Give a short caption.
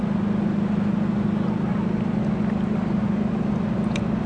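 Steady low hum with a hiss inside a car cabin, as from the car's running engine and air system.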